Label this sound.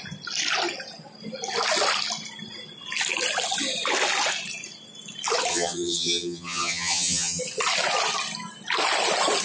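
wading footsteps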